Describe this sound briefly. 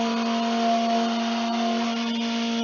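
Rupes dual-action polisher running steadily, its foam pad rubbing polish over freshly painted car body panel: an even motor hum with a whirring, rubbing hiss. This is the final polishing pass to take the last scratches out of the new paint.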